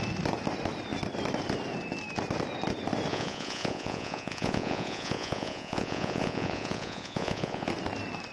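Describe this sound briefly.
Aerial fireworks display: a dense, continuous barrage of bangs and crackling bursts.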